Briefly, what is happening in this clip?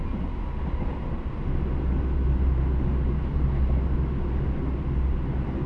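Interior running noise of a Seibu 9000 series electric train fitted with Hitachi IGBT inverter drive, travelling at speed between stations. Wheels on rail give a steady rumble.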